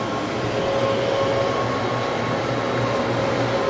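Rotary floor buffer with an abrasive screen running over a red oak floor, scuffing off the old polyurethane, with the dust extractor hosed to it running too. A steady machine drone with a steady whining tone.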